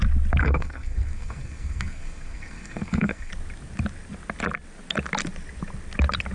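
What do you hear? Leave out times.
Water sloshing and splashing, with irregular sharp knocks and clicks over a low rumble.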